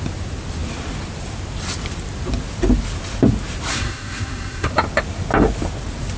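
A few light clicks and knocks of metal hand-drill parts being handled and fitted together, scattered through the second half, the clearest about three seconds in and just before the end.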